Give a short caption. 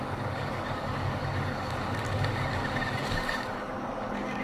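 Monarch engine lathe running steadily while its tool turns a 4140 steel washer blank.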